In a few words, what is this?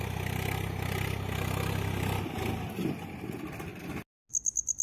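engine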